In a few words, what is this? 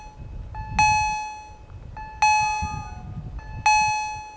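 crossing bell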